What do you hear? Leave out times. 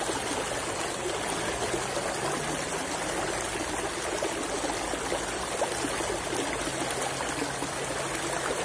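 Water of a small irrigation channel flowing and rippling over its bed, a steady rushing noise.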